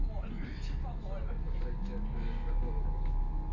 Neuhauser Straße, 慕尼黑德國 - S- Bahn
S- Bahn, Line S8, In the compartment
6 May 2014, ~21:00